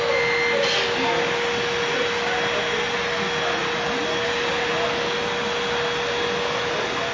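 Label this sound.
reversing beeper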